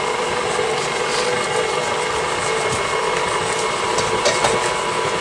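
KitchenAid tilt-head stand mixer running at a steady speed, its flat beater creaming softened butter and sugar in a stainless steel bowl. The motor gives an even hum with a steady whine.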